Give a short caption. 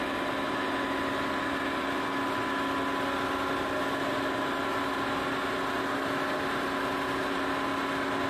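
Hydraulic power unit of a scissor car lift, an electric motor driving a pump, running with a loud, steady hum of several fixed tones.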